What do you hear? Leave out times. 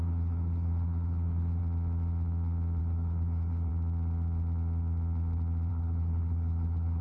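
Motorcycle engine holding a constant cruising speed, a steady low drone with no change in pitch.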